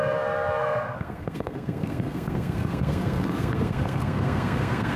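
A steady horn chord sounds and stops a little over a second in. Fireworks then keep bursting and crackling with a low rumble, many sharp reports in quick succession.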